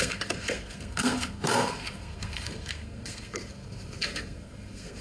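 Handheld stapler clacking as it is squeezed to drive staples through a plate, a quick run of sharp clicks with the loudest a little under two seconds in. A few fainter taps and clicks of handling follow.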